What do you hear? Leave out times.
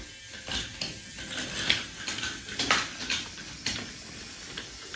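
Small battery-powered motor of a wooden toy train whirring as it runs, with irregular clicks and clacks of wooden pieces on the track.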